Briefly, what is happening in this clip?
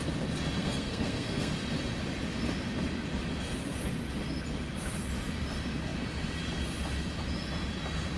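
Freight cars rolling slowly past on steel wheels: a steady rumble with clacking over the rail joints. Brief, faint high-pitched wheel squeals come and go.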